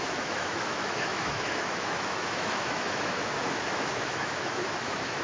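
Steady, even rush of the fast-flowing, turbulent Victoria Nile.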